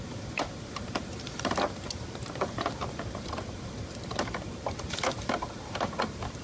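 Irregular light clicks and taps of hands working a soft rubber headlight dust cover off the back of a motorcycle headlight housing, fingers knocking against plastic.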